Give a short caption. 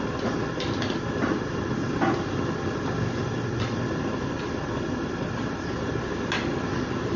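Scattered sharp knocks and clicks.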